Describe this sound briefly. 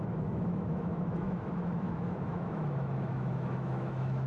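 Porsche 996 Carrera 2's flat-six engine pulling hard, heard from inside the cabin, its pitch rising and falling with the revs and stepping down at gear changes of the Tiptronic automatic gearbox.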